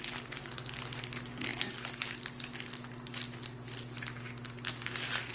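Small plastic bag crinkling and rustling in irregular bursts as it is handled and pulled open.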